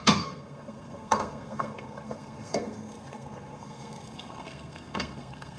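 Pre-cooked lentils scraped with a wooden spoon out of a stainless steel pot into a pot of vegetables and broth. There are a few short knocks of spoon against metal over a faint steady hiss.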